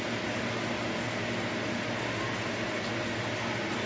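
A steady hum and hiss with no clear rhythm or beat.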